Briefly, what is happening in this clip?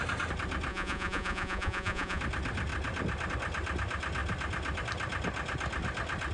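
A 13.5-horsepower narrowboat engine running steadily at low speed, with an even, fast beat.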